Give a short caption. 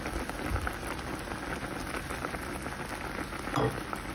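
Jackfruit slices simmering in sugar syrup in a pan, the syrup bubbling and sizzling steadily, with a silicone spatula stirring and tapping against the pan a few times.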